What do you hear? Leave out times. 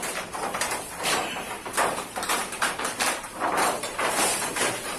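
White reflector sheet of an LED TV backlight crinkling and crackling as it is peeled up off the LED strips and lifted away.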